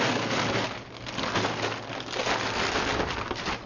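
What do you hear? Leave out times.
Crackling and crunching as blocks of frozen fish paste (surimi) are handled and broken up in a steel bowl.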